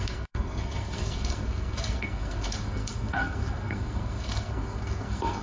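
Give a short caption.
A metal spoon scraping and knocking against a pressure-cooker pot as cooked wheat is spooned out into a steel saucepan.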